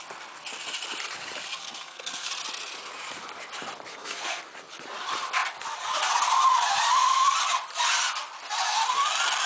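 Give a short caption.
Radio-controlled mini truck driving on a dirt track. Its motor and gears give a high-pitched whine that rises and falls with the throttle, cutting out briefly now and then, with tyre noise on the dirt.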